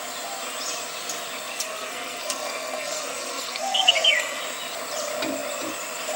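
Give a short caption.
Wild birds calling over a steady hiss.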